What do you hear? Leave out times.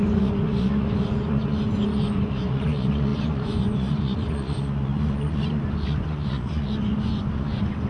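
Twin Volvo Penta 4.3 GXi V6 inboard engines of a Cruisers Yachts 280 CXi cabin cruiser running at cruising speed as the boat passes across the water. The steady low engine drone slowly gets quieter.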